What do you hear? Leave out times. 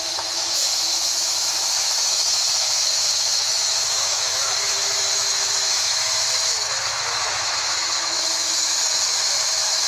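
Large sawmill band saw blade cutting lengthwise through a rain tree log: a loud, steady, high-pitched hiss of the blade running through the wood.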